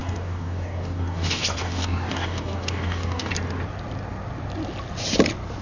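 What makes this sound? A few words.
fish splash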